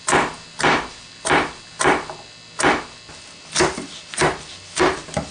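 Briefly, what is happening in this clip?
Large kitchen knife chopping carrots on a plastic cutting board: a few scattered cuts.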